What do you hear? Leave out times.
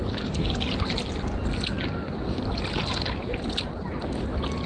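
Double-bladed paddle strokes from an inflatable kayak: water splashing and dripping off the blades in many small ticks, with a few sharper clicks, over a steady low rush.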